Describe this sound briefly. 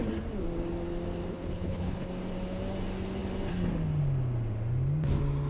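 Turbocharged Tofaş Doğan engine pulling hard through the gears. Revs climb steadily and fall at each gear change, several times. A thin high whistle rises with the revs on each pull.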